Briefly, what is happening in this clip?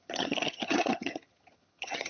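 Foil trading-card pack wrapper of a 1998 Topps Chrome football pack being torn open and crumpled.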